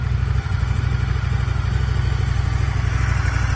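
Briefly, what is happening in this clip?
2019 Indian FTR 1200's V-twin engine idling steadily through its stacked twin exhausts.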